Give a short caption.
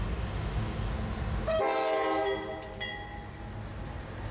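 CSX freight train's diesel locomotives approaching, their low rumble growing steadily louder.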